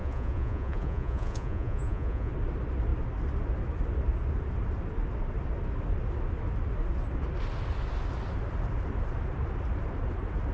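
Steady low outdoor background rumble, with a few faint, brief high chirps from black-capped chickadees.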